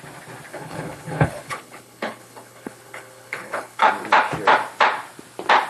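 Vintage jukebox record-changer mechanism running: a steady motor hum under a series of sharp mechanical clicks and clunks as the carriage travels along the rack of records to a selection. The clunks grow louder and come faster about three and a half seconds in.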